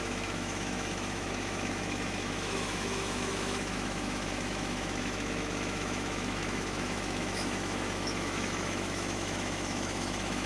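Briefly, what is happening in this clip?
John Deere compact tractor's diesel engine running steadily at an even speed as the tractor drives, heard up close from the operator's seat.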